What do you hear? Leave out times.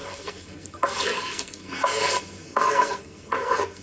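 Chopped roasted aubergine pulp being scraped off a wooden cutting board into a cut-glass bowl.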